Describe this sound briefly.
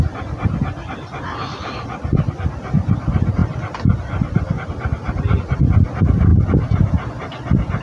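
Rhodesian ridgeback panting with its mouth open, in uneven bursts of breath.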